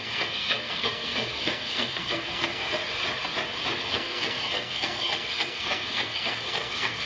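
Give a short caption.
Small tank steam locomotive working slowly along a platform: steady rhythmic chuffing from its exhaust, with hissing steam.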